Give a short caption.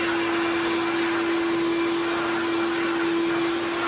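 Ridgid 16-gallon wet/dry shop vacuum running with a steady motor whine. Irregular crackling rattles come as dry leaves and debris are sucked up the hose.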